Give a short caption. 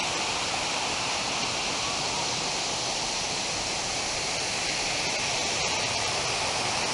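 Waterfall: falling water rushing steadily and loudly, an even hiss that does not change.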